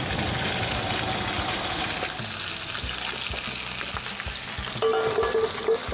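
Mackerel frying in oil in a nonstick frying pan on a camping stove, a steady sizzle. Near the end comes a brief ringing scrape as the pans are shifted on the stove grate.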